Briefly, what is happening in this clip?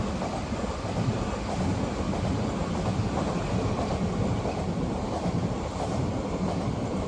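Electric commuter train passing close by.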